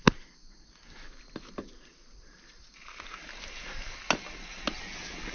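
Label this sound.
trail movement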